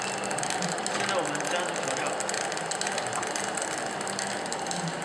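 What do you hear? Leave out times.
Automatic stir-fry cooking machine's stirring paddle running with a steady mechanical rattle.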